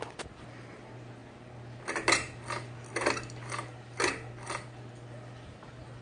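Ceiling fan's pull-chain switch being pulled to change speed: a run of about six sharp clicks and chain rattles between two and five seconds in, with a couple of fainter clicks about half a second in. The fan motor's steady low hum runs underneath.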